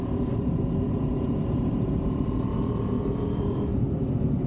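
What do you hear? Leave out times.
Motorcycle engine under way.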